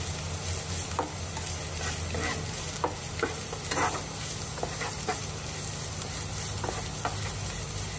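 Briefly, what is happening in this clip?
Shredded ginger and spring onion sizzling in hot oil in a stone-coated non-stick wok, stirred and scraped with a plastic spatula, with scattered clacks of the spatula against the pan.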